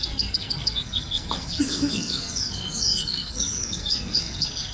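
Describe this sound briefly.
Several caged songbirds singing at once, a continuous overlapping stream of rapid high twitters and trills.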